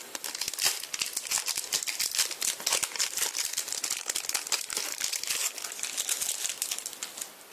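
Crinkling of a foil trading-card sachet as it is handled and the cards are pulled out of it, a dense crackle that dies down near the end.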